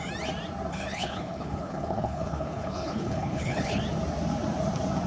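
Azure-winged magpie calling: four calls that fall steeply in pitch, two in quick succession near the start and two more spaced out later, with a short high note between them. A steady low rumble runs underneath and grows louder toward the end.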